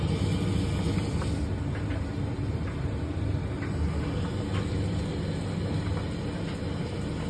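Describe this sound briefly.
Simpson Eziloader SDV401 4 kg clothes dryer running: a steady hum and rumble from the motor and turning drum as a load of towels tumbles inside.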